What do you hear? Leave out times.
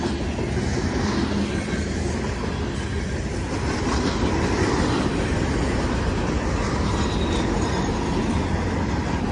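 Union Pacific freight train cars (hoppers and tank cars) rolling past at a grade crossing: a steady rumble of steel wheels on rail, with repeated clicks as the wheels cross the rail joints.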